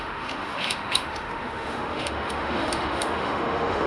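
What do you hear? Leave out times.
The hydraulic clutch lever of a 2005 Suzuki SV1000 is pulled in and let out by hand, giving a string of light, irregular clicks over steady background noise. The lever is being checked for feel after the new clutch line has been bled.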